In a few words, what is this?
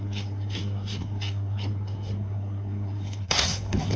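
pencil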